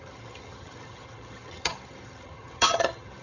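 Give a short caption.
A plastic spatula knocking and scraping against a bowl and a nonstick frying pan as sliced mushrooms are tipped into cream sauce and stirred in.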